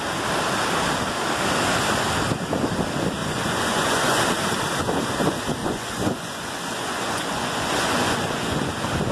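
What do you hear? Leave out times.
Heavy rain and gusting wind of a severe thunderstorm: a steady rushing noise that swells and eases, with wind buffeting the microphone.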